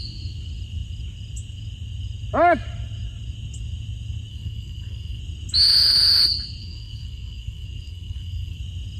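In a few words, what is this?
whistle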